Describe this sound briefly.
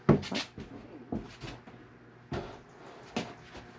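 Butcher block countertop knocking and bumping against the wooden cabinet frame as it is worked into place: about eight sharp, irregular knocks.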